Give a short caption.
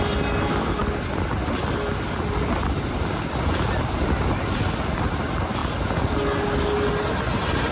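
Passenger train running at speed: a steady rumble and rushing noise of wheels on rail.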